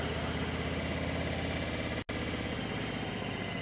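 Harley-Davidson V-twin motorcycle engine running steadily at low revs, near idle, as the bike rolls slowly up behind a stopped school bus. The sound cuts out for an instant a little past halfway.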